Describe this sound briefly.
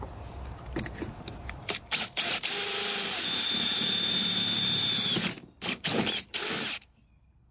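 Cordless drill boring into the top of the boat.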